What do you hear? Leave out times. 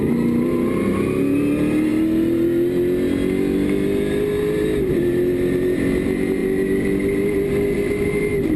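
Race car engine heard from inside the cockpit under hard acceleration.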